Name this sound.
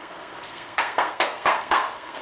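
monkey climbing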